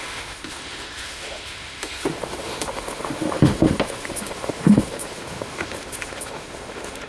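Spiced biryani water with mint and whole spices boiling in an open aluminium pressure cooker, bubbling steadily, with a few louder pops about three and a half and four and a half seconds in.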